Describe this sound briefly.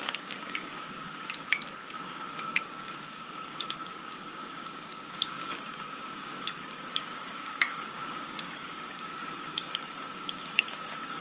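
Flour-dredged bowfin fillets frying in hot oil in a skillet on a propane camp stove: a steady sizzle with scattered pops and crackles, over a steady high tone.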